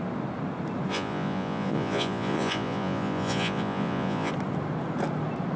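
A handful of short, sharp clicks and scuffs from a person's movements through a martial arts form (shoes on asphalt, clothing, things in a pocket), two of them close together in the middle. Under them runs a steady low hum of outdoor background noise.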